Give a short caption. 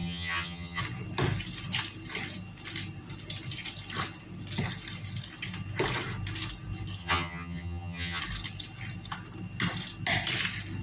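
Metal spoon stirring a wet spinach, cheese and egg filling in a ceramic bowl: soft wet mixing sounds with irregular clicks of the spoon against the bowl.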